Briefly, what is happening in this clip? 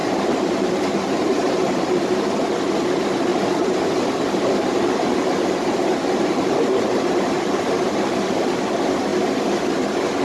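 Inside the passenger cabin of a Tatra T3SU tram running between stops: a steady rumble of wheels on rail and running gear, with a few faint knocks.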